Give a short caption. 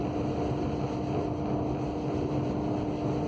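Kassel tram running: a steady rumble with a constant hum and a fainter whine that slowly falls in pitch.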